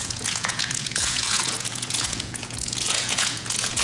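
Foil Pokémon card booster pack wrappers crinkling and crackling in the hands as they are handled and torn open.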